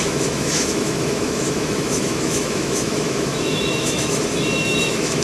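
Pencil tip scratching lightly on lined notebook paper in short, separate drawing strokes, over a steady low background hum.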